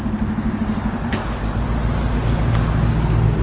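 Motor vehicle engine running at low revs, a steady low hum that shifts to a deeper, louder note in the second half, with a couple of brief clicks.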